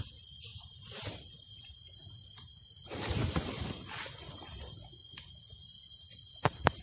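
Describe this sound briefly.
Night-time insect chorus: a steady high-pitched trilling at two pitches.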